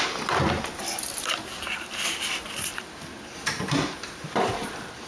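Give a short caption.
Irregular knocks and clacks of a child handling a wooden toy kitchen: small doors opened and pushed shut, plastic toy dishes and utensils knocked together, about a dozen short taps spread out with gaps between.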